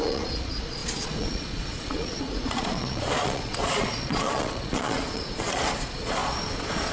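White plastic screw-on lid being twisted onto a plastic container: a run of faint scraping rubs, about six, in the middle. A faint steady high-pitched chirping, like a cricket, runs underneath.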